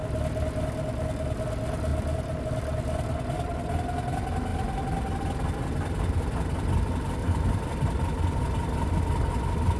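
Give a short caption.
Kirovets K-700A tractor's V8 turbo diesel running at idle, freshly started after six years standing, with a steady low rumble.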